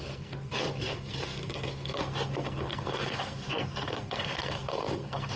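Scissors snipping through a sheet of printed paper, with the paper rustling and rubbing as it is handled: a faint run of short, irregular cuts.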